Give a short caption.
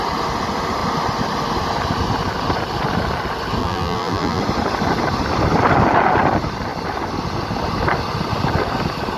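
Heavy diesel engines of a Caterpillar 320D excavator and a loaded dump truck running, with wind on the microphone.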